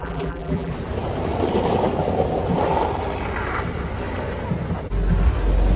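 Longboard wheels rolling over city asphalt, a continuous rumble mixed with car traffic close by. A heavier low rumble comes in near the end.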